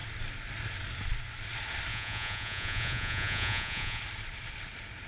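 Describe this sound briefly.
Hissing of snow under a rider sliding fast through powder, swelling and fading with the turns, over a low rumble of wind on the microphone.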